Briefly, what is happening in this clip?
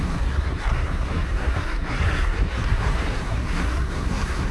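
A car driving at speed: a steady, loud low rumble of tyre and wind noise, with no sudden events.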